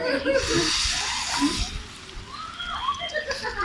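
Beaten egg sizzling faintly as it hits the hot oil in a non-stick frying pan, the sizzle fading after about two seconds.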